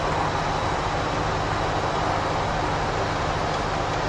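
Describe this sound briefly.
Steady rumbling, hissing outdoor noise with no distinct events standing out.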